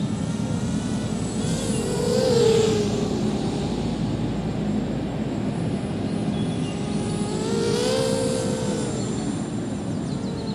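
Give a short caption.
250-size FPV racing quadcopter's motors and propellers buzzing in flight.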